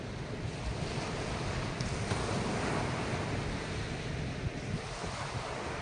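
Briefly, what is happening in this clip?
Ocean surf breaking and washing up a sand beach, swelling several times as waves come in, with wind buffeting the microphone.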